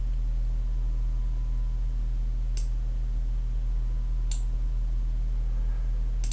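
Four computer mouse clicks, spaced a second or more apart, over a steady low hum.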